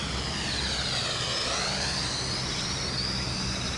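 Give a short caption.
Small electric quadcopter (X400) flying, its motors and propellers buzzing steadily.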